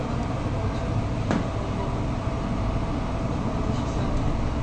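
Inside a new articulated city bus under way in slow traffic: steady low engine and road rumble with a faint steady whine, and a single click about one and a half seconds in.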